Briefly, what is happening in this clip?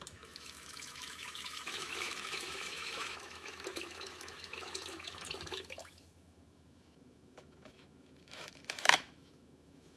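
Plastic bag crinkling as its contents go into a stainless steel pot.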